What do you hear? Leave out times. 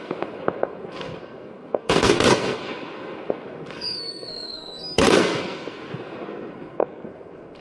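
Consumer aerial fireworks going off.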